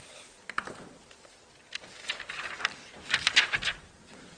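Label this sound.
handling noise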